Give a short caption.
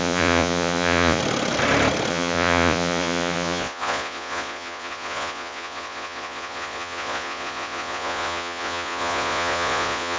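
1966 Ford 4000 tractor's three-cylinder engine running at idle after a cold start, with a knocking clatter.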